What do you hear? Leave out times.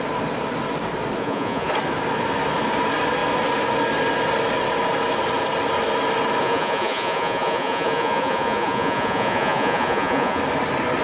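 Engine-driven tree-cutting machinery running steadily while sawing through wood.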